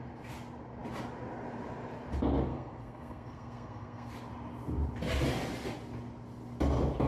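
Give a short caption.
Hand tile-setting work: a trowel knocking against a ceramic hexagon tile and scraping thinset mortar.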